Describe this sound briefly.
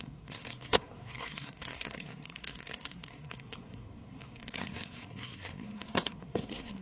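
Small clear plastic bags crinkling in irregular bursts as they are handled over and inside a cardboard shoebox.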